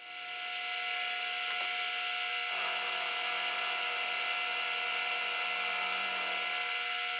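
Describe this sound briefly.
Milling machine running a 7/16-inch carbide end mill that is side-milling a small round bar held in a collet block: a steady machine whine made of several fixed tones.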